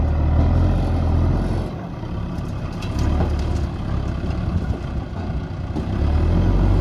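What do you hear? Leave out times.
JCB 3DX backhoe loader's diesel engine working hard as the front loader pushes and lifts dirt.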